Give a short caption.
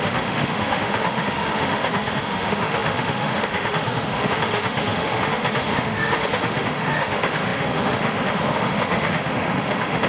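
Empty coal hopper cars of a unit freight train rolling past close by: a loud, steady clatter of steel wheels on the rails, with clickety-clack over the rail joints.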